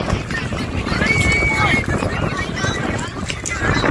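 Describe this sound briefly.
Crowd and crew voices talking and calling outdoors, over a rough low rumble of wind buffeting the microphone.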